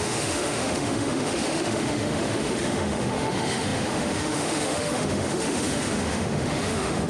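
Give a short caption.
Double-stack container well cars of a freight train rolling past: a steady, loud noise of steel wheels on rail, with wheels clicking over rail joints.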